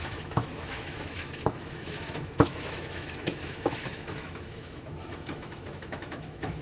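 Raw rice being pushed with a wooden spoon out of a steel bowl into a pan of spiced liquid: a soft patter of grains dropping in, with a few light knocks of the spoon against the bowl.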